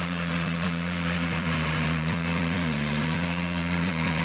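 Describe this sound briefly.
Loaded cab-over log truck's diesel engine pulling hard under load as it climbs a steep dirt road, a steady low note that wavers slightly.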